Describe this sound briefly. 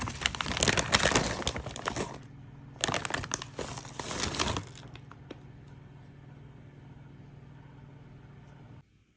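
Foil-lined Calbee Pizza Potato chip bag crinkling as wavy potato chips are shaken and poured out of it into a bowl, the chips rattling as they fall. The crinkling comes in bursts.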